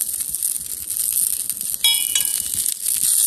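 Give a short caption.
Slices of sausage laid into a hot metal frying pan.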